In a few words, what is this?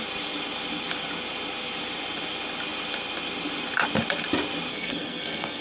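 hand tools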